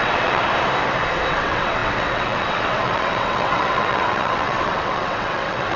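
Airbus A330-900 climbing out after takeoff, its Rolls-Royce Trent 7000 turbofans running at climb thrust with a steady jet roar that eases slightly as the aircraft draws away.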